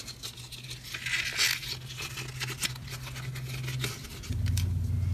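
Hands crumpling and flexing small pieces of vegetable-tanned leather, a faint run of crinkles and creaks. About four seconds in, a steady low hum starts.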